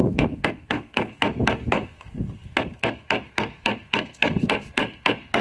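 Hammer driving nails into plywood roof sheathing: quick, steady blows, about four a second. A low wind rumble on the microphone fades out about a second in.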